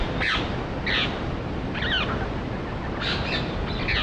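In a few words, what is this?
bird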